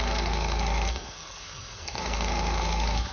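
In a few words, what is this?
airbrush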